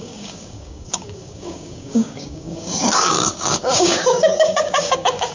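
A woman laughing hard in a rapid run of loud pulses, about five a second, breaking out about three seconds in after a quiet stretch.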